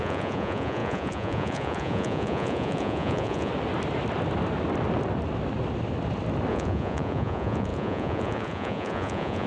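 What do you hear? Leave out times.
Storm wind buffeting the microphone over heavy surf breaking on a sandy beach: a loud, steady rush that swells and eases with the gusts.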